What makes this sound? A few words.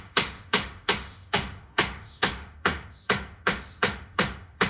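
hammer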